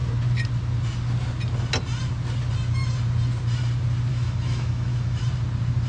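A steady low hum, with a few light clicks and taps from hands working among the parts in the engine bay.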